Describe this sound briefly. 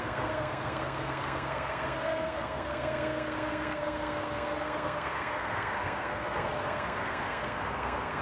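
Airbus A380's four jet engines running loud and steady during the landing rollout on a wet runway, a continuous rush with faint engine whine tones drifting slightly in pitch.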